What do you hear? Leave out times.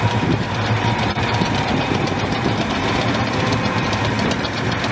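Diesel engines of parked Bradley infantry fighting vehicles idling steadily, a deep even drone.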